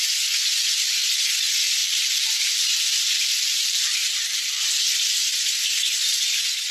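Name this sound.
shower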